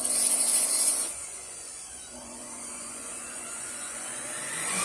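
Roboclean canister vacuum's motor switched on, running loud with a hiss for about a second, then settling lower, and speeding up with a rising whine near the end.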